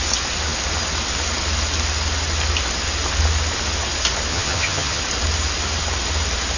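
A pot of beef and radish soup simmering with a steady bubbling hiss. A low hum sits underneath, and a ladle taps lightly against the pot a few times as fat is skimmed off.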